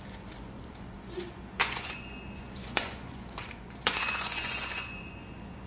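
A small bell-like ring struck twice, about one and a half seconds in and again about three and a half seconds in, each ringing briefly at a fixed pitch, with a few light taps and a steady low hum.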